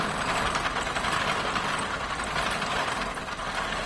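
Arkwright waterframe spinning machine running, a steady dense mechanical clatter from its rollers and spindles as it draws out cotton and twists it into yarn.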